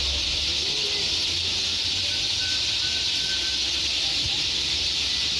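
Many small birds chirping together in a dense, steady, high-pitched chorus from the trees.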